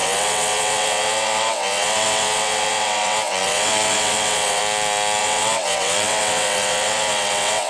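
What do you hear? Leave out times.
Stihl 070 two-stroke chainsaw running under load, ripping lengthwise through a hard red meranti log.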